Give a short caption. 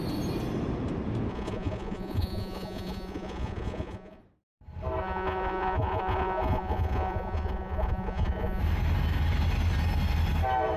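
A lone CSX diesel locomotive with no cars rolls past, its engine rumbling and its wheels squealing on and off. After a sudden cut, another diesel locomotive's engine runs low and steady and its horn sounds one long blast.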